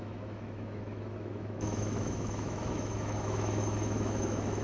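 Helicopter hovering low: a steady rotor hum with engine noise. About two seconds in the sound suddenly gets louder and a high, steady turbine whine comes in.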